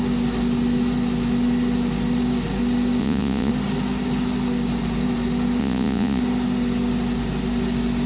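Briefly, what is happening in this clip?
Volvo EC210DL crawler excavator's diesel engine running steadily as the machine works, a constant loud hum.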